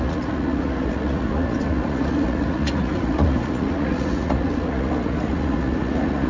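Inside a JR 185 series electric train running along a station platform: a steady low rumble of wheels and underfloor equipment, with a couple of sharp clicks from the track about two and a half seconds in.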